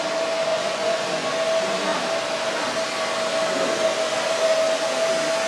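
Steady, loud rushing hiss of a blower, with a constant mid-pitched hum held under it and no change in speed.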